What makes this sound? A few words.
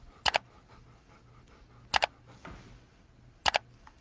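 camera shutter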